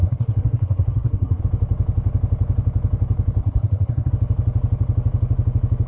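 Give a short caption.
Honda FourTrax Foreman ATV's single-cylinder four-stroke engine running steadily while cruising at an even speed on a dirt road.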